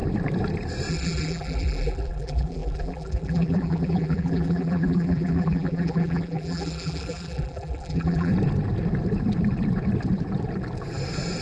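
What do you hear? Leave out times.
Scuba diver breathing through a regulator underwater: a short hiss on each inhale.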